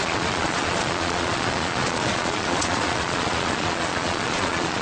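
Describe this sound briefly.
Heavy rain falling steadily on forest foliage, an even hiss with a few faint single drop ticks.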